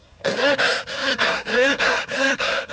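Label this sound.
coughing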